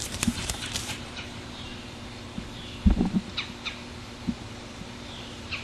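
Leaves on a small branch rustling and crackling as a hand rubs them, picked up by a Rode VideoMic. The crackling stops after about a second and a half, and a single low thump comes about halfway through, over a faint steady hum.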